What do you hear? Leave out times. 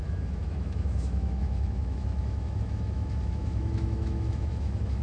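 N class diesel locomotive heard from the cab as the train pulls away: the engine runs with a fast, even pulsing, and a deep rumble builds and grows louder as the train gathers speed.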